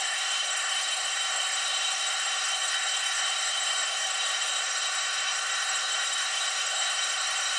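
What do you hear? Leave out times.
Metal lathe running at steady speed, giving off a high-pitched whine made of several tones that holds without change.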